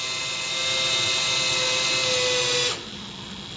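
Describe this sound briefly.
Cordless drill/driver driving the mounting screws of a wall light switch into the electrical box.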